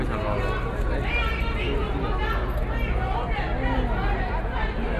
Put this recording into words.
Underworld gang leaders led a group of people, In a rude language against the people involved in the student movement of students